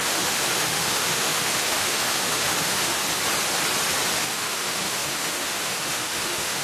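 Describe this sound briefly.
Waterfall splashing into a pool, a steady, full rush of falling water.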